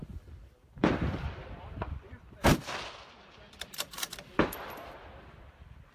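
Three rifle shots from a 6.5x47 Lapua precision bolt-action rifle, a little under two seconds apart, each trailing off in an echo. A quick run of small metallic clicks between the second and third shots is the bolt being cycled.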